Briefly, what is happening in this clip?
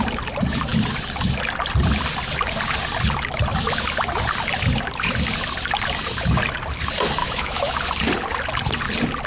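Aquarium water trickling and bubbling, with scattered small pops and clicks.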